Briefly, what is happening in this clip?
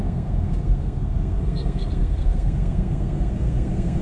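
In-cabin engine and road rumble of a 2018 Ford Ranger 2.2L diesel pickup cruising at moderate speed. The truck is running with a cracked turbo air inlet hose that leaves it short of power.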